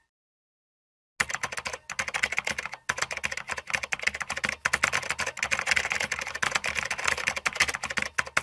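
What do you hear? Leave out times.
Rapid typing on a computer keyboard, a dense stream of key clicks.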